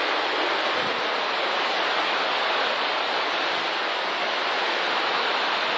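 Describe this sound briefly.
A river's water rushing steadily over its stony bed, in an even, unbroken wash of noise.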